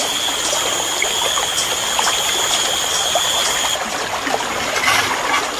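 Steady rush of a swollen, flooded river running fast past the bank, with a thin, steady high-pitched tone over it that cuts off about three and a half seconds in.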